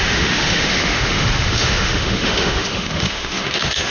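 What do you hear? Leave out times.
2015 Giant Trance full-suspension mountain bike rolling over rough dirt singletrack: a continuous rumble of knobby tyres on dirt and gravel, with frequent clicks, rattles and knocks from the bike as it hits roots and rocks.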